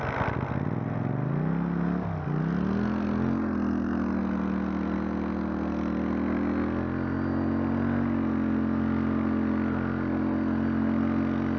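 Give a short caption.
ATV engine running under way, mostly at a steady speed.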